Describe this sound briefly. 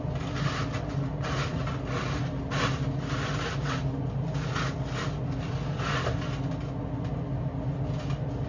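Hands handling and arranging a wig's hair on a mannequin head: brushing, rustling strokes in two spells.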